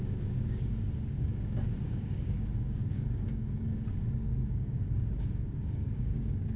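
Diesel train engine idling, heard from inside the driver's cab: a steady low rumble with a held hum.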